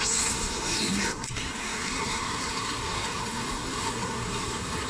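Steady low hum of a boat's electric trolling motor, with a short whirr early on and one sharp click about one and a half seconds in.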